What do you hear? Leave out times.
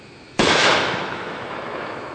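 Epic Fireworks "Arcade Hero" 7-shot cake firing.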